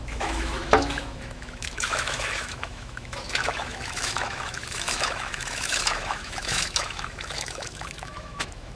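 Hands swishing chopped green vegetable stems around in a stainless-steel bowl of water, with irregular splashing. Water trickles back into the bowl as handfuls are lifted out.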